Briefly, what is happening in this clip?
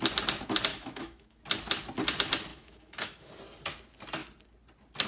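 Hermes Ambassador manual standard typewriter being typed on quickly: a fast, dense run of key and typebar strikes against its rock-hard platen.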